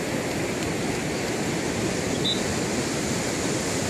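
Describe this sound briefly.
Ocean surf: waves breaking and washing up a flat sandy beach, a steady rushing noise.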